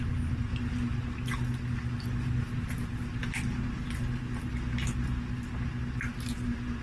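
Close-miked chewing of ham pizza: wet mouth smacks and clicks scattered through, the sharpest about three and a half seconds in, over a steady low hum.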